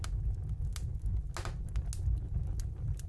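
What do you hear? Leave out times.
Wood fire crackling.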